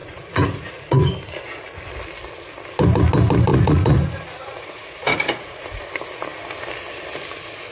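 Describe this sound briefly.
Ground beef with diced carrots and bell pepper sizzling in a nonstick pot while a cooking spoon scrapes and knocks against the pan in stirring strokes.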